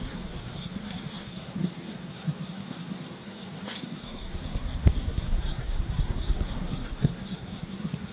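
An insect chirping steadily in a rapid run of evenly spaced high pulses, with wind rumbling on the microphone, stronger in the second half. There are a few brief clicks.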